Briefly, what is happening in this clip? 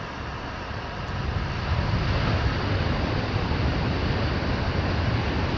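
Steady outdoor roar of wind buffeting the microphone, with a heavy low rumble that gets louder in two steps.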